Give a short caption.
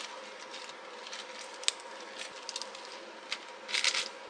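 Crisp lettuce leaves crinkling and rustling in short bursts as they are pulled from a bunch and laid on bread, with a few sharp clicks.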